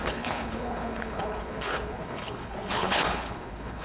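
A Japanese high-carbon-steel nakiri knife slicing down through a sheet of paper in a sharpness test: two short papery rasps, the second, a little after three seconds in, the louder.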